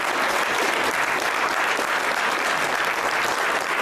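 Audience and the people on stage applauding, a steady patter of many hands clapping.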